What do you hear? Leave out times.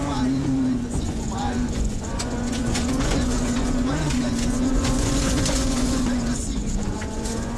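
Rally car engine revving hard through the gears on a gravel stage, heard from inside the cabin. The pitch climbs and drops back at each gear change, over a constant rumble of tyres on gravel and sharp clicks of stones striking the car.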